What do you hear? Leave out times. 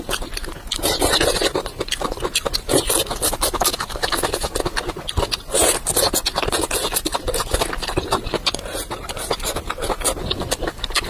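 Close-miked eating: a person chewing braised chicken with wet lip smacks, a dense, irregular run of sticky clicks that grows louder in a few stretches.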